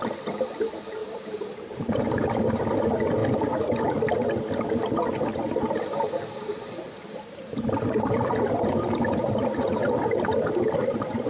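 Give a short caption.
Underwater sound of a scuba diver breathing through a regulator: a short hissing inhale with a faint whistle.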